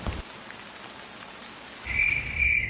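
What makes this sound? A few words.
cricket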